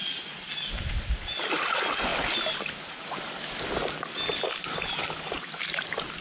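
Shallow creek water splashing and sloshing as a hand reaches in to land a hooked brown trout, with a swell of sloshing about one and a half seconds in and several short, sharp splashes later on.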